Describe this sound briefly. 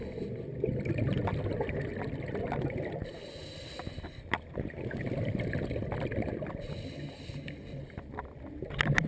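Scuba diver's breathing through the regulator underwater.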